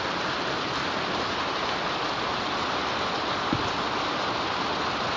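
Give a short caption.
Steady rain falling.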